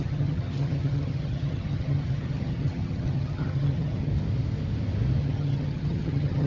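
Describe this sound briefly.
Steady low outdoor rumble of city background noise, even throughout, with no distinct events standing out.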